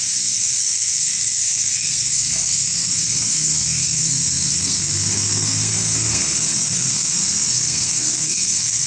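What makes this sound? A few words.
crickets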